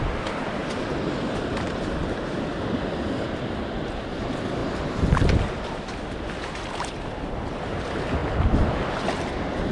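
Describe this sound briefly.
Wind on the microphone over surf on a sandy beach, broken by scattered knocks and scrapes of a metal sand scoop digging in wet sand and a few dull thumps as a boot treads the hole back in.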